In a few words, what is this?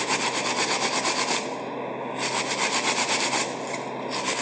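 scouring pad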